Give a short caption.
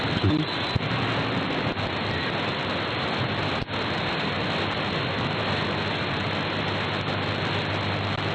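Steady loud shortwave static and hiss from a software-defined radio receiver tuned between stations.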